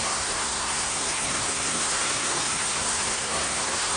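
Steady rush of falling water from a garden water feature, an even hiss with no breaks.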